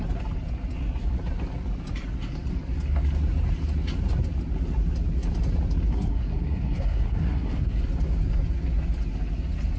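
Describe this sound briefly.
Jeep driving slowly on a gravel road, heard from inside the cabin.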